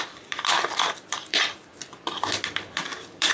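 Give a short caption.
Thick yellow slime being peeled and pulled out of a plastic ice cube tray by hand: an irregular run of short, sticky crackles and pops.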